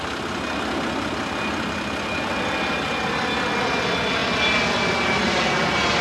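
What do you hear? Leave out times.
1992 Ford F-700 dump truck running while its dump bed is let down.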